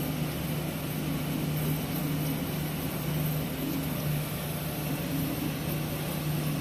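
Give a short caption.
MakerBot 3D printer printing: its stepper motors whir in short, changing tones as the print head travels back and forth, over a steady low hum.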